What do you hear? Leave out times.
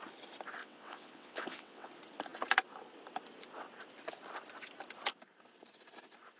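A craft knife's blade cutting a paper stencil on a cutting mat: irregular small scratches and ticks as the point scores and pierces the paper.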